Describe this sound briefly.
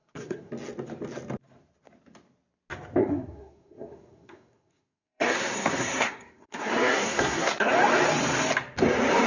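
Short bursts of handling noise on a plastic washing-machine tub.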